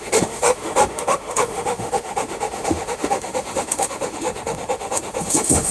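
A dog panting rapidly, short quick breaths in and out, with its mouth open and tongue out.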